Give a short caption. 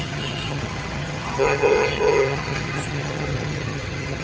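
Slow, dense road traffic with car horns honking again and again in short blasts.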